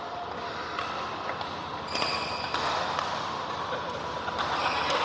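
Badminton rackets hitting a shuttlecock in a doubles rally: a few sharp hits, each a second or so apart, over the steady noise of the hall.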